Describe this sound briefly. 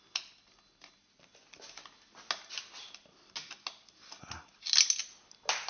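Hands working a battery mount on a bicycle frame's down tube: scattered clicks, knocks and rustling.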